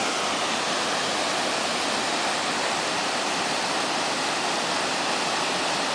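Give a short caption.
A stepped river waterfall cascading over rock ledges: a steady, unbroken rush of white water.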